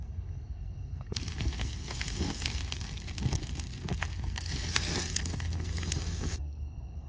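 Burger patty sizzling on a portable gas grill's grate, a steady hiss with small crackles of fat. It starts about a second in and cuts off suddenly near the end.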